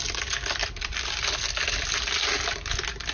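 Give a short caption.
Clear plastic wrapper crinkling and crackling as it is peeled off a stack of trading cards.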